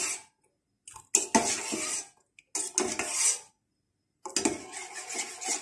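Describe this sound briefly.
Metal spoon stirring and scraping against the inside of a stainless steel saucepan, with light clinks, in bursts broken by short pauses, as soap scraps melt in the pan.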